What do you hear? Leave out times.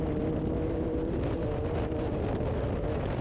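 Off-road race car's engine running hard at speed, its pitch rising and falling a little, with wind rushing over the onboard microphone.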